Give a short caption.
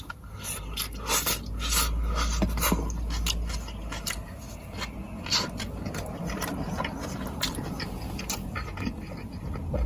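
Close-miked chewing and biting of a coney dog: a hot dog in a soft steamed bun under chili sauce and chopped onions, with many small mouth clicks and smacks throughout.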